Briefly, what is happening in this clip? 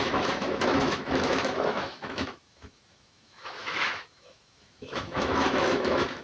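Dry dog food being handled from its sack.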